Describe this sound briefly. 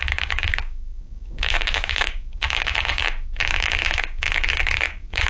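Typing on a Weikav Lucky65 mechanical keyboard with a PC plate, full foam and PBT keycaps, fitted in turn with Gateron Beer, Gateron Mini i and Duhuk Bitter Tea V2 tactile switches.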